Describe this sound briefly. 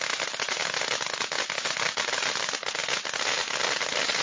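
Blackboxx Nova firework fountain burning: a few sputtering pops as it takes light.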